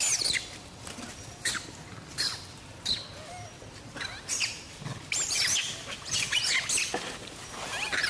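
Macaques screaming: short, high, wavering squeals repeated many times, the loudest run of them about two-thirds of the way through.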